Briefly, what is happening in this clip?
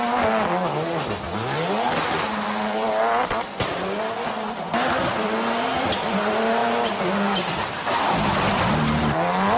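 Ford Fiesta rally car's turbocharged four-cylinder engine revving hard up and down through rapid gear changes while its tyres squeal and skid in long drifts. The sound jumps abruptly several times between shots.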